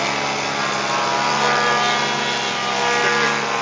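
Radio-controlled aerobatic airplane's engine and propeller running steadily at high power while the plane hovers nose-up in a prop hang. The pitch wavers slightly up and down as the throttle is worked.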